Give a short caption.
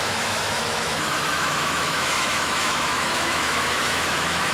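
Diesel engines of excavators and dump trucks working earth: a loud, steady engine noise.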